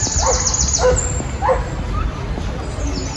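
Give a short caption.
Birds chirping: many short, high calls in quick succession, over a steady low rumble of outdoor background noise.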